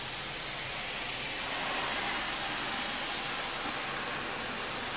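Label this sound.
car wash dryer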